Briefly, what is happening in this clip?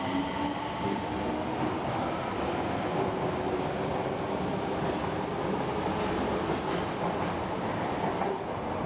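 Osaka Metro 30000 series subway train pulling out of the station and accelerating away.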